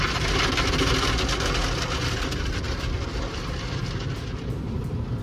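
A loud, even hiss over a low rumble, heard from inside a car. It starts abruptly and slowly fades.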